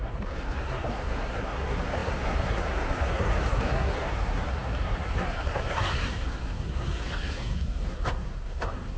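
Small sea waves lapping on a pebble shore, the water washing in and out among the stones and swelling as each wave comes in. There are a few sharp clicks near the end.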